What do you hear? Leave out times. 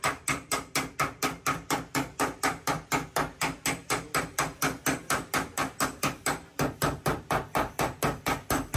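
Hammer beating out a dent in a Honda car door's sheet-metal panel.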